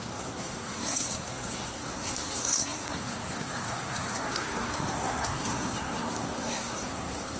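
Sulcata tortoise biting and chewing spaghetti squash: faint, scattered crunching clicks, the sharpest about three seconds in.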